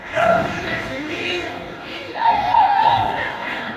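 A dog barking while running an agility course, with one louder, held bark a little past two seconds in, over people talking.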